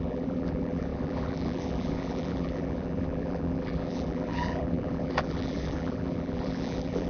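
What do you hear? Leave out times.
Wind buffeting the microphone over water washing against a sailboat's hull under way, a steady rushing noise, with two sharp knocks.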